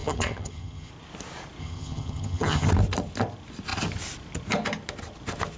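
Clicks and knocks of a new plastic-housed sliding-door wheel unit being pushed and fitted into its slot at the bottom of a wooden sliding door, with a heavier knock about two and a half seconds in.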